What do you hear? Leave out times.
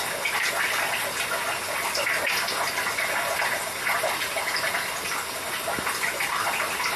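Tabby cat eating food scooped from a bowl with its paw: a steady run of small wet clicks and smacks as it licks and chews.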